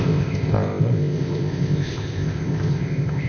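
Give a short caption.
Old Ruston Hornsby stationary diesel engine running steadily with a low rumble.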